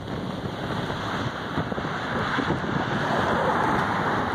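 Storm wind rushing over the microphone, a steady noise that swells about halfway through.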